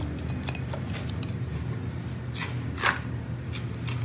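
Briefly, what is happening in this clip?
Small metal hand trowel scraping and scooping soil in a glass tank.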